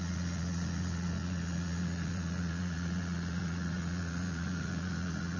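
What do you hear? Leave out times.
2015 DMG Mori DMU 125 monoBLOCK 5-axis machining center running with a steady hum while its table traverses slowly under a dial test indicator during a table-flatness check.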